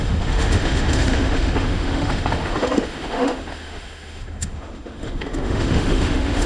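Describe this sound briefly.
Mountain bike rolling fast down a dirt and gravel trail: a steady rush of tyre noise over the ground, with frequent sharp clicks and rattles from the bike.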